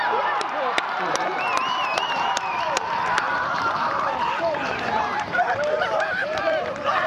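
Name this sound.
crowd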